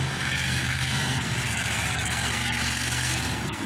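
A steady low hum, motor-like, over a broad hiss; the hum drops away about three and a half seconds in.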